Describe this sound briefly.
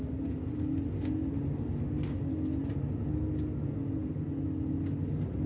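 Bus engine and drivetrain heard from inside the passenger cabin as a steady low hum.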